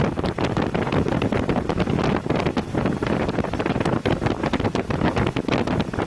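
Passenger train running at speed, heard from a carriage window: a steady rumble of wheels on the rails, with uneven wind buffeting on the microphone.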